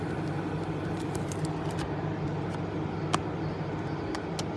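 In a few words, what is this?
card handling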